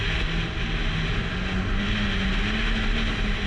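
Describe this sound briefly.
Snowmobile engine running under way, its pitch rising and falling as the throttle opens and eases off, over a steady hiss of the track running on snow.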